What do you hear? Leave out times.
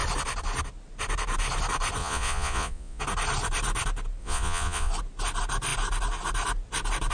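Scratchy writing sounds.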